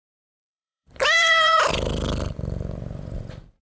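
A domestic cat's single loud meow, held at a steady pitch, followed by about two seconds of low purring that stops short.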